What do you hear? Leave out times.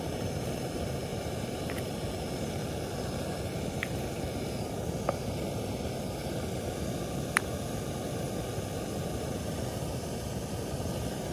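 Steady low rushing of a distant waterfall. Over it, a few sharp plastic clicks come from the parts of a portable espresso maker being handled and fitted together.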